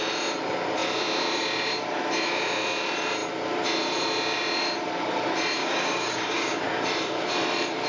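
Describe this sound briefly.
Surface grinder's abrasive wheel grinding the brazed-on face of a brake valve part flat, over the steady hum of the wheel spindle. The grinding comes and goes in repeated passes as the table carries the part back and forth under the wheel.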